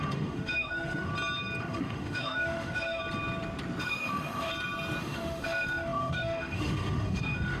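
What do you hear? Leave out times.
Shay geared steam locomotive pulling a passenger train and working hard, its exhaust chuffing with a rough rumble.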